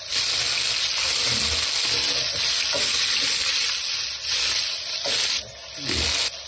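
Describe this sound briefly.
Flour-coated Black Sea gobies frying in a skillet with a steady sizzle. Now and then forks scrape and clink against the fish and pan as the pieces are turned.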